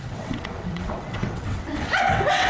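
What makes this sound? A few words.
human voice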